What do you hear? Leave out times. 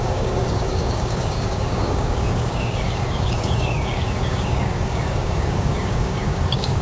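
Turkey yelping.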